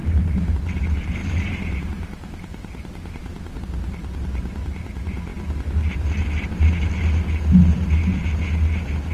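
Wind buffeting the microphone, with stretches of fast clicking from a fishing reel being cranked while a fish is reeled in, early on and again for the last few seconds.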